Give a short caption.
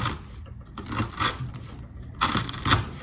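An S30V Benchmade Mini Crooked River knife sawing through 3/4-inch manila rope: repeated scratchy tearing strokes as the rope fibres part, in uneven bunches with short pauses between cuts.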